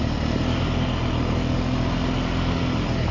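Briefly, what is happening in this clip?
ATV engine running at a fairly steady pitch.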